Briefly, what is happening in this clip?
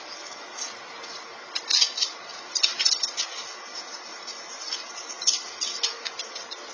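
Squirrel cracking and chewing an in-shell peanut.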